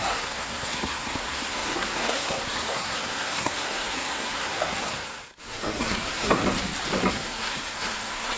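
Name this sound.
food preparation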